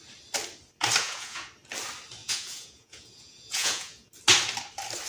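Hands rummaging through craft tools and supplies: about six short bursts of clattering and rustling, a few seconds apart.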